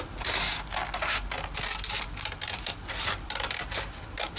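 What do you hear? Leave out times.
Children's scissors snipping through a paper plate: a long run of short, crisp cuts with the paper rustling between them.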